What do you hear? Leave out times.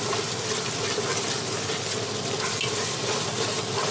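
Ground beef sizzling as it browns in a metal stockpot, stirred with a wooden spoon that scrapes and knocks against the pot a few times, over a steady low hum.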